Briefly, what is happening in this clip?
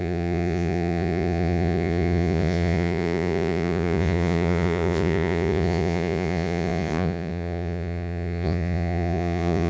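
Bobcat T66 compact track loader working, its diesel engine running steadily while it drives and grades crusher run gravel, with a whine that comes and goes. A few sharp knocks.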